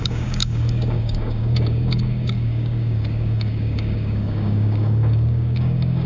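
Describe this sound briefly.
2000 Subaru Impreza 3.0RS rally car's flat-six engine running at low, fairly steady revs, its pitch shifting slightly up and down a few times, with scattered light clicks and rattles.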